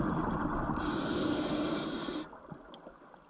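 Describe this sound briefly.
Scuba diver breathing on an open-circuit regulator.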